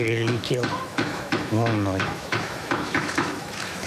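A man speaking, with several sharp knocks behind his voice.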